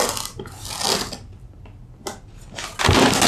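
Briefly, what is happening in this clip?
Gift wrapping paper being torn off a box by hand, in several rips with crinkling between them.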